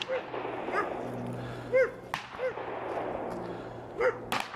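Several sharp gunshots from a shooting range, with a dog answering in four short barks between them.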